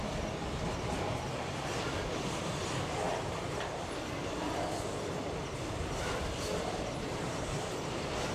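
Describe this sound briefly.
Freight train wagons, hopper cars among them, rolling past close by: a steady wheel-on-rail rumble with scattered clicks as the wheels cross the rail joints.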